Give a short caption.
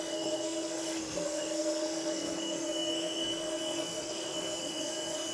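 Hoover Enigma Evo PU31 upright vacuum cleaner's 350-watt motor running with its filter removed: a steady drone with an airy hiss and a thin high whistle.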